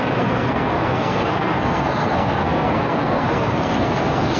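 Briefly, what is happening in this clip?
Steady, continuous road-traffic noise from the highway bridge overhead, an even wash of tyres and engines with no single vehicle standing out.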